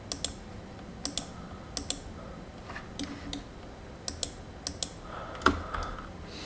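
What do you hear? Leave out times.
Computer mouse clicking over and over at irregular intervals, faint sharp clicks as faces are shift-clicked into a selection one at a time.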